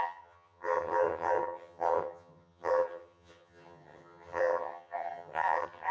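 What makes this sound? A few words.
dog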